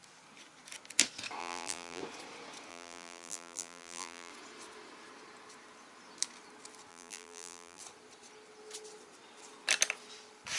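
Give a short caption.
Wood being worked by hand.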